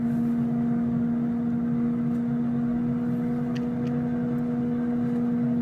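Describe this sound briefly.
Instant Pot Vortex Plus air fryer oven running at 400 degrees with its rotisserie basket turning: a steady humming drone from its convection fan and motor.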